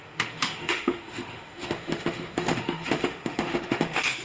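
Irregular clicks and knocks of a circuit board and sheet-metal chassis being handled as the power supply board is worked loose from an opened Samsung LCD monitor.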